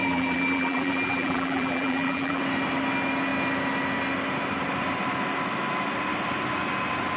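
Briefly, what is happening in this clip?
Heavy road-construction machinery running steadily under load.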